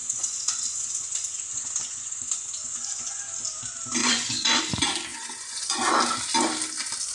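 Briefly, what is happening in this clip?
Onion, garlic, green chillies and curry leaves sizzling in hot oil in a non-stick pan, with a spatula scraping and tapping the pan as they are stirred.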